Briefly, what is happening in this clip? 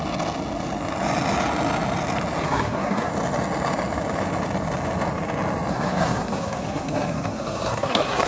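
Hand-held gas blowtorch running with a steady hissing flame as it heats motor oil in small metal cups.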